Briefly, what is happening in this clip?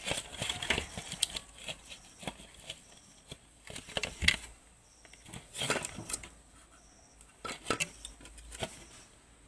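Plastic appliance housing being handled and fitted together: faint, irregular clicks, knocks and short scraping rustles of hard plastic parts.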